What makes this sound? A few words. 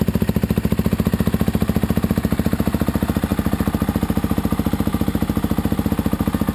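motorcycle exhaust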